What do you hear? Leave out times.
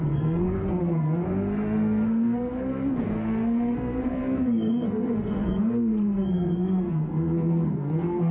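Peugeot 208 R2's naturally aspirated 1.6-litre four-cylinder engine, heard from inside the cabin at full rally pace. The revs climb and drop again and again through gear changes and braking for corners, with a few short high beeps now and then.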